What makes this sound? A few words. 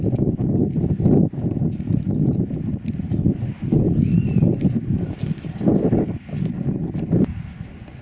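door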